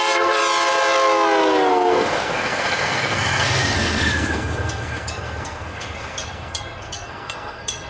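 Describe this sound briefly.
Grade-crossing warning bell ringing in a steady quick rhythm while an approaching train sounds its horn in two blasts.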